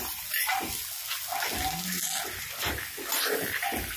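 Metal spatula scraping and knocking against a stainless steel wok as it stirs cubed raw pork: a handful of sharp scrapes roughly a second apart, over a faint steady hiss.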